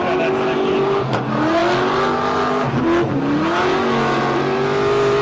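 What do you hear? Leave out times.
A drift car's engine revving hard, its pitch climbing and dropping again and again through a drift run, over the wide hiss and squeal of sliding tyres.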